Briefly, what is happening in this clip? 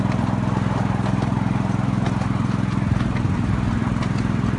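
Small engine of a 7¼ inch gauge miniature railway locomotive running at a steady pace as the train travels along the track, with a few light clicks.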